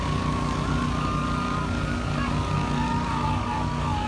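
Small ATV engines of a six-wheeled amphibious ATV and a four-wheeler running hard under load, pulling against each other in a strap tug-of-war. The steady drone carries thin high whines that glide up and down.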